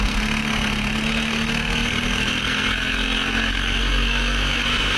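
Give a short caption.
Single-cylinder racing kart engine heard from onboard at full race pace.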